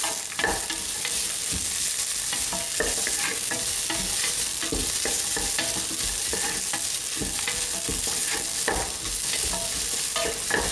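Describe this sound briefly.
Sliced shallots and onion sizzling in hot oil in a metal pan while being stirred and sautéed, with a steady hiss and frequent short scraping clicks against the pan.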